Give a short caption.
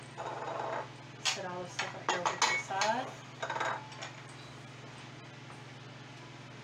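A steady low hum.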